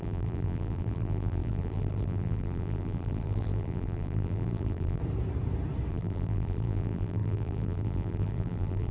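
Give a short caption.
Airliner cabin noise in an Airbus A350-900 in flight: a steady low rumble of engines and airflow.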